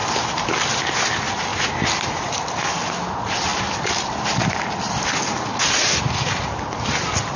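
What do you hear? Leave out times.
Footsteps of people walking: a string of irregular steps over a faint steady background.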